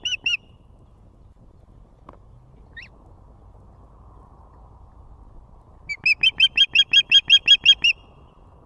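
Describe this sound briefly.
Adult osprey calling from the nest.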